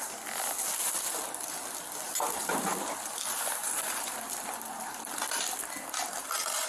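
Rustling and small metallic clinks from a police officer's gear, picked up by his chest-worn body camera as he walks, with a few sharper clinks or knocks about two seconds in and again near the end.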